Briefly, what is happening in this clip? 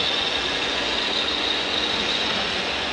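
Electric drive of radio-controlled model trucks running: a high motor-and-gear whine that rises and falls with speed, over a steady mechanical hum.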